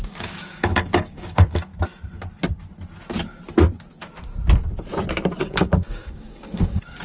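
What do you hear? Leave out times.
Household things being handled and put away in a camper's wooden cupboards and shelves: a run of separate knocks, clicks and thuds of boxes and cupboard doors.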